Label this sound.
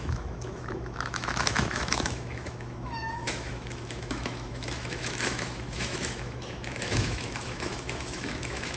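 cat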